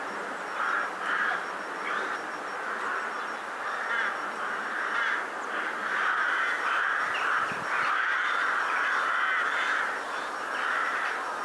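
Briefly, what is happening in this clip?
A large flock of rooks cawing, many calls overlapping into a continuous chorus.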